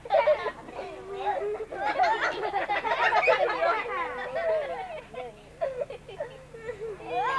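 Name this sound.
children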